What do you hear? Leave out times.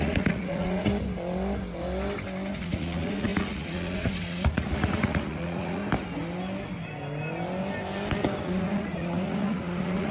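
Chevette with a VW AP engine and crossflow Golf head doing burnout donuts: the engine is held high, its pitch rising and falling in repeated waves as the throttle is worked, over the screech of spinning tyres.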